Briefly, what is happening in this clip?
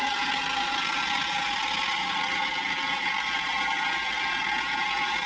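The engine of a 1941-era Industrial Brownhoist 250-ton railroad wrecking crane running steadily while the crane swings its house and boom around.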